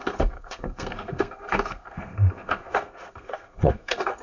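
Light plastic clicks, taps and rattles from handling a large plastic Hasbro Slave I toy spaceship, with a louder knock near the end.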